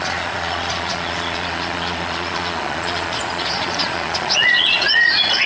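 Songbirds chirping and singing over a steady, faint background hiss. The birdsong gets louder and busier about four and a half seconds in.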